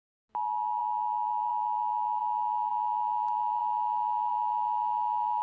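Emergency Alert System attention tone: one steady, unbroken tone that starts abruptly about half a second in, after silence.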